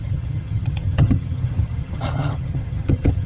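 Scattered clicks of computer keyboard keys and mouse buttons, one louder click about a second in and a quick pair near the end, with a brief soft rustle between them. A faint steady hum runs underneath.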